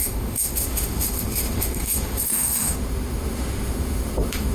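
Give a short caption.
Thin bent steel bars clinking and jangling against each other as they are handled.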